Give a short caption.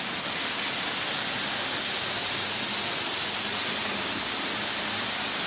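Steady rushing hiss of water on a flooded street, as cars and auto-rickshaws splash through the floodwater.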